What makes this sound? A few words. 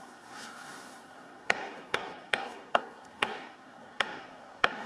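wooden jig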